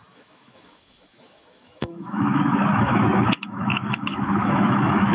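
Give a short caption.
Open microphone noise on a video call.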